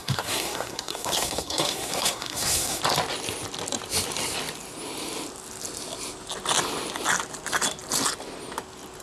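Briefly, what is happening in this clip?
Knife cutting through the flesh of a large alligator gar being filleted, with irregular crunching and tearing strokes as the blade works along the fish.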